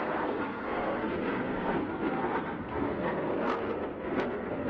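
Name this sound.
jet engine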